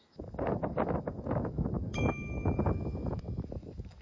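Wind buffeting the microphone in loud gusts. About halfway through, a single bright ding rings on for a second or so, like an edited chime for an on-screen title.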